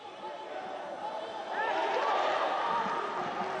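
Pitch-side ambience of a football match played in an empty stadium: indistinct shouts from players and bench echoing around the ground, swelling about a second in and holding until near the end.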